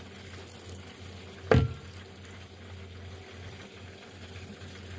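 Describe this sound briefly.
Hot caramel sizzling and bubbling faintly as it is poured from a glass measuring cup into an aluminium cake pan.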